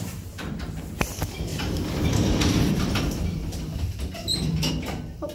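Automatic sliding doors of a Shcherbinka (ShchLZ) passenger elevator running, with sharp clicks near the start as a button on the car panel is pressed. The doors do not close fully.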